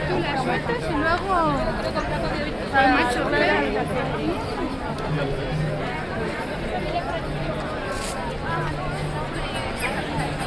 Soundwalk, Rastro, Madrid, 20100425
A brief soundwalk through Plaza Cabestreros, the epicentre of Madrids Rastro market, on a Sunday.
Madrid, España, European Union